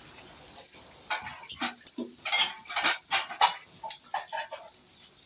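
Spatula scraping and knocking against a frying pan while dried venison is stir-fried in oil, a quick run of short scrapes and taps over a low sizzle.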